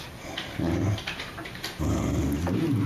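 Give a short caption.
Dogs play-growling and grumbling.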